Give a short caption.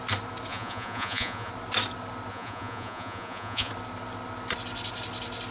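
Sanding pad rubbing back and forth over a thin plastic capsule-toy shell part, a steady scratchy hiss.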